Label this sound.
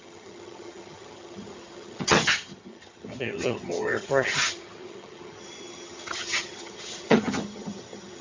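brad nailer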